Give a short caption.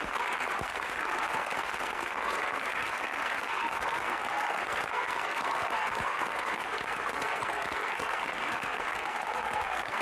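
An audience applauding steadily, a dense patter of many hands clapping.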